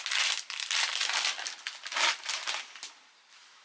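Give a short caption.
Crinkly packaging being handled, crinkling and rustling unevenly.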